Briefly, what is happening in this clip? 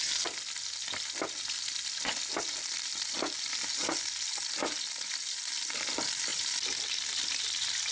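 Bacon sizzling steadily in a skillet over a kamado grill.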